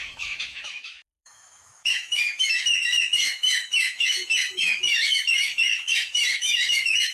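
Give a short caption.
Barred rails (sintar zebra) calling.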